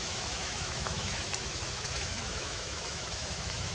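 Steady rain falling on tree leaves, a continuous hiss with a few separate drops ticking through it.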